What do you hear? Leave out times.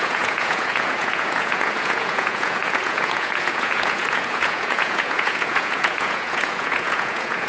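Audience applauding.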